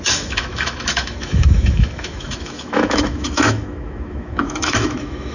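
Plastic clicks and clatter of a cassette being handled and loaded into an Akai GX-9 cassette deck's tape well, with a few sharp clicks from the cassette door and controls. The loudest click comes about a third of half a second in, and two more come near the middle and end.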